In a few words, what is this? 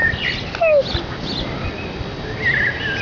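cat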